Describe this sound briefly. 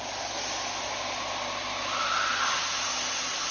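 Industrial vacuum drawing catalyst pellets up a catalyst removal robot's suction hose: a steady rushing noise over a low machine hum.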